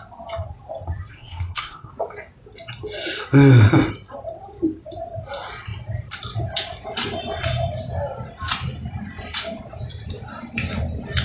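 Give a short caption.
A person eating mixed fried and soup instant noodles: slurping and chewing, with many small clicks of a metal fork and spoon against a glass bowl.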